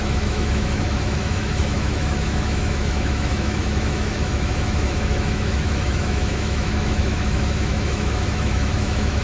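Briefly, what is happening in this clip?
Cabin sound of a 2018 Nova Bus LFS hybrid-electric bus running.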